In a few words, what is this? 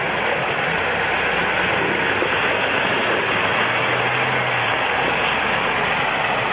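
truck engine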